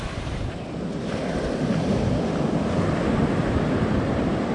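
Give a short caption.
Small surf breaking and washing up the sand at the water's edge, swelling and ebbing as each wave comes in, with wind rumbling on the microphone.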